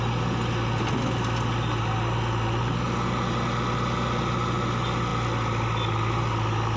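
Heavy diesel engine idling steadily, a deep, even drone with no change in speed.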